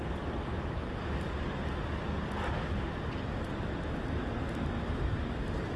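Steady city street traffic noise, a low rumble of vehicles with a few faint ticks.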